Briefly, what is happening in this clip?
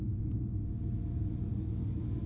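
Steady low rumble of wind and water as a kayak runs under its bow-mounted MotorGuide Xi3 trolling motor.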